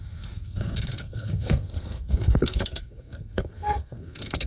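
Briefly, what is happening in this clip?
A 3/8-inch drive ratchet on a 15 mm socket and extension bars working a stiff, part-seized catalytic converter exhaust bolt back and forth.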